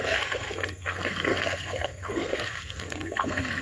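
Shallow forest stream running over stones: trickling, rushing water.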